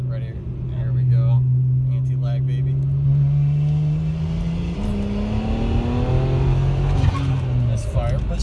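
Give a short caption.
BMW 335i's twin-turbo N54 inline-six with upgraded 19T turbos, heard from inside the cabin while driving, mostly running at low revs.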